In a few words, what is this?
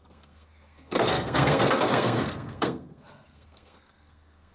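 sheet metal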